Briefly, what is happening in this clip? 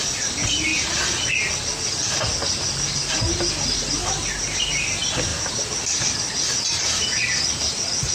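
A faint, steady, high-pitched insect trill in fast, even pulses, under soft scattered scrapes and rustles of fingers rubbing flour crumbs against a ceramic plate.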